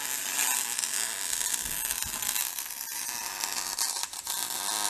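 MIG welding arc on a steel truck frame: the wire-feed welder's arc crackling and sizzling steadily while laying a bead, with a brief break about three seconds in.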